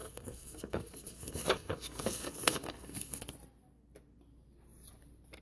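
Sheets of folded paper rustling and crinkling as they are handled and flapped, for about four seconds, then a few light taps as the papers are set down.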